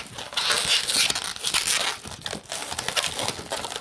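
Latex 260 modeling balloons rubbing and twisting against each other in the hands, a busy run of scratchy rubbing noise with many short clicks, as a pinch twist is made in the black balloon.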